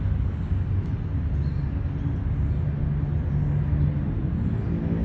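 Low steady rumble of a motor vehicle engine, with a pitched hum that grows stronger near the end.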